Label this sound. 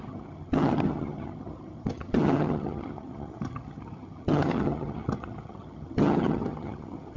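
fireworks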